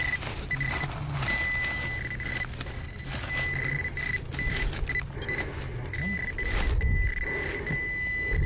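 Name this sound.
metal detector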